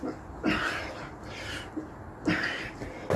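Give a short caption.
A man breathing hard and panting through a set of burpees, with a few sharp thuds of hands and feet landing on patio paving slabs.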